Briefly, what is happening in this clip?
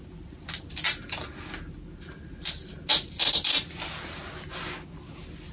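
Hands unpacking a mailed comic-book package: scattered sharp crinkles and snaps of plastic and cardboard.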